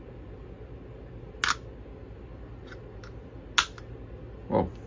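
Two sharp clicks about two seconds apart as the DJI Osmo Mobile SE's magnetic phone clamp is fitted onto the gimbal's round mount, with a couple of faint ticks between them and a duller knock near the end.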